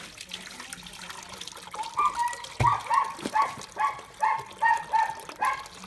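A dog barking repeatedly, about two to three short barks a second, starting about one and a half seconds in.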